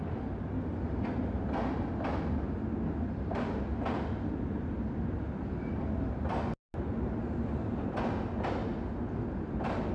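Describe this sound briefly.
Passenger train of LHB coaches rolling past a platform: a steady rumble of wheels on rail.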